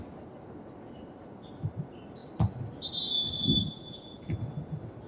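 Distant play in a small-sided football game: a sharp ball kick about two and a half seconds in, then a shrill high tone lasting about a second, with scattered soft thuds from the players.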